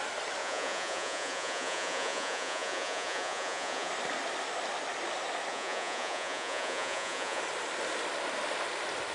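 Shallow river water flowing steadily over a stony bed, an even wash of noise with no pauses.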